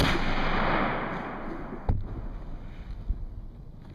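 A single 20-gauge shotgun slug shot, loud, its report rolling and dying away over about two seconds. Two sharp knocks follow, about two and four seconds in.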